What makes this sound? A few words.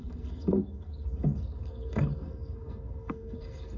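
hive frames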